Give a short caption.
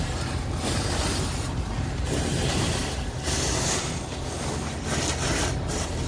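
Honda-engined Masport rotary vane vacuum pump running steadily, with air and water being sucked into a 50 mm suction hose as it picks up water and silt off a wet surface. The hiss of the suction swells and drops in uneven surges over the steady low hum of the engine and pump.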